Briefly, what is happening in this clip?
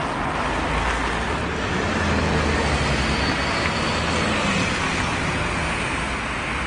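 City buses' engines running as they idle and pull away in slow, stop-and-go traffic: a steady low engine hum under general road noise.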